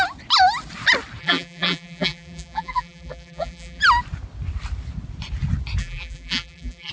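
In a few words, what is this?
puppy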